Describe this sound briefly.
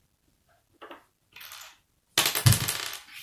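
Plastic K'nex rods and connectors clicking and clattering against each other and on a wooden table as the model is handled and set down.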